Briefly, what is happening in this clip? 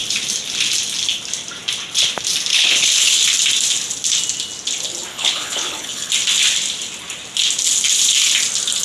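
Water poured from a plastic mug over long, shampooed hair, splashing and pattering onto a concrete floor. It comes in several pours with short lulls between them.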